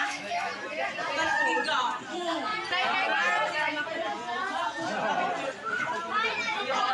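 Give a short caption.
Many students talking at once in a crowded classroom: a steady hubbub of overlapping voices, with no single voice standing out.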